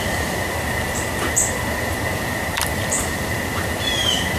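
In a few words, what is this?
bird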